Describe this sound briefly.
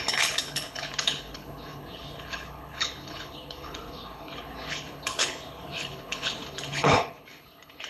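Metal clicks and clinks from a chrome sink tap being handled and twisted apart by hand.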